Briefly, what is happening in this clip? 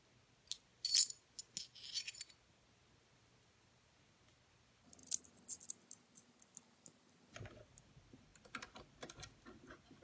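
Metal bobbin case and bobbin being handled and fitted into the hook of a front-loading sewing machine.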